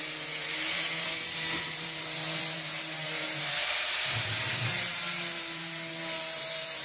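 Steady whine of a handheld power saw motor cutting plywood, with a short break and a rougher, lower rasp about four seconds in.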